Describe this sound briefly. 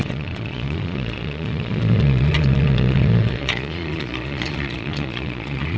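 Mitsubishi Lancer's carbureted four-cylinder engine running during a road test after a carburetor overhaul, heard from inside the cabin.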